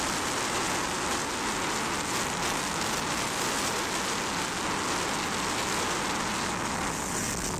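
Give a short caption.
Steady rush of wind on the microphone of a moving motorcycle, with the motorcycle running at a steady cruising speed underneath.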